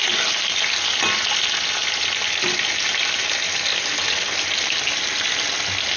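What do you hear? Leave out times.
Prawns in mustard and poppy-seed paste sizzling and bubbling in a kadai as the curry boils, with a spoon clicking and scraping against the pan now and then as it is stirred.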